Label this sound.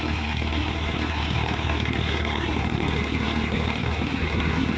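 tractor engine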